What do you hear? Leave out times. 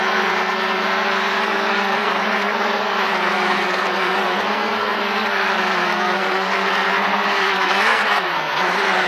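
Xiaomi Mi Drone quadcopter hovering, its four motors and propellers giving a loud, steady buzz heard from right beneath the rotors.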